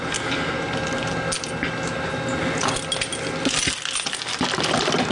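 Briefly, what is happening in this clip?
Plastic poly mailer bag crinkling and tearing as it is cut and pulled open by hand, with irregular clicks and small metallic clinks of a pocket knife and keys on a hard counter.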